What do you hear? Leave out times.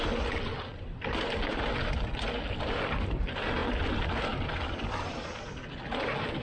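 Mountain bike riding down a rough dirt trail: tyres running over loose dirt and the bike rattling and knocking over bumps, with rumbling wind noise on the body-mounted microphone. The loudness surges and dips with the terrain.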